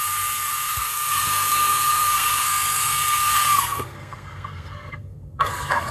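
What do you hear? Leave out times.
LG EC290W VHS VCR running a paper-tape head-cleaning cassette: the tape transport and head drum run with a steady whine over a hiss.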